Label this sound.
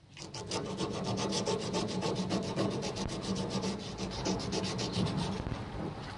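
hand tool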